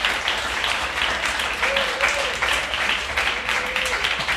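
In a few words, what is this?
applause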